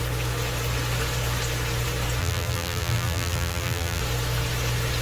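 Sliced bell peppers and onions sizzling steadily in a frying pan, a soft even hiss with faint crackles, over a constant low hum.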